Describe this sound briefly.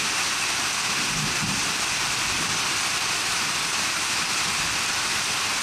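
Water pouring from a pipe into a koi tank, splashing steadily on the surface with an even hiss.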